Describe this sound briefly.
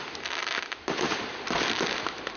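Aerial firework shells bursting.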